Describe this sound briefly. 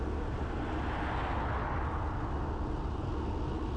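Steady wind rush over the microphone of a moving bicycle, mixed with road noise.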